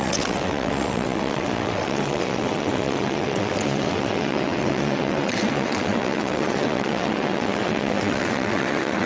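City street background noise: a steady low hum of vehicle engines and traffic, with a few faint clicks.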